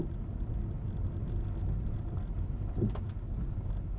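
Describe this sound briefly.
Car heard from inside the cabin as it drives over a rough, patched road: a steady low rumble of tyres and engine.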